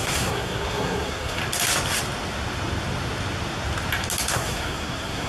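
Ratcheting torque wrench tightening a swing arm pivot-bolt nut: three short bursts of rapid ratchet clicks, about two seconds apart.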